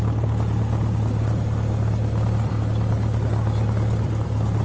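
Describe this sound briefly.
Single-engine light aircraft's piston engine and propeller running at low taxi power, heard from inside the cockpit as a steady low drone.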